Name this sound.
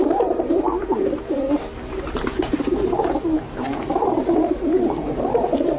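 pigeon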